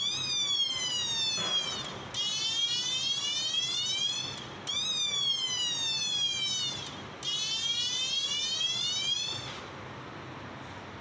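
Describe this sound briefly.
Whine of the straw packing machine's servo drive, run in short bursts as it is jogged from the control panel.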